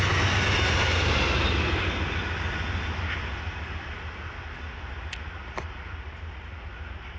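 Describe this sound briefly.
Guilford Rail System EMD Geep diesel locomotive's engine running with a steady deep hum.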